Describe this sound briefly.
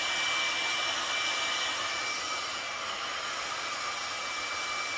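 Conair Infinite Spin hot-air brush running: a steady blowing rush of its fan with a thin, high steady whine over it that drops out briefly now and then.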